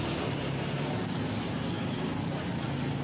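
Steady street traffic noise: a low, continuous rumble of motorbike and car engines from the road.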